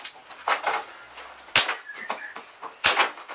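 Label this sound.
woodworking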